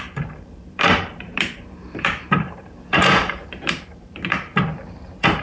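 Irregular sharp clicks and knocks, about two a second, of an RCBS Little Dandy powder measure being worked from case to case over a plastic loading block, dropping a charge of H110 powder into each .357 Magnum case.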